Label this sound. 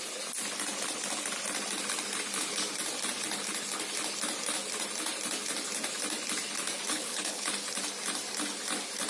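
ceiling fan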